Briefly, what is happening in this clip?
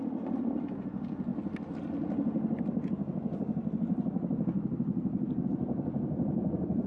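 Tandem-rotor Chinook helicopter flying over.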